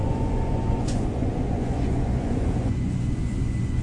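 Passenger train running, heard from inside the carriage: a steady low rumble, with a thin steady tone in the first second and a light click about a second in.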